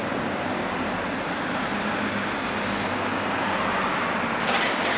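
Steady traffic noise from a city street as cars pass. Near the end a clicking rattle with thin ringing tones grows louder.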